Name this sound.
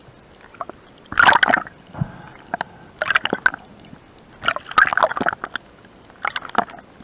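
water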